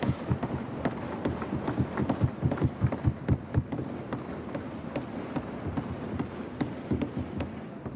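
Many hands thumping on wooden desks, the desk-thumping with which assembly members greet a speaker: a dense, uneven clatter of thumps that thins out and fades near the end.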